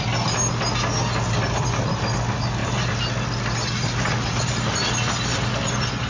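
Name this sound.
excavator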